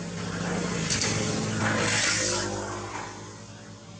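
A motor vehicle passing by: its engine hum and road noise build up, peak about two seconds in, then fade away.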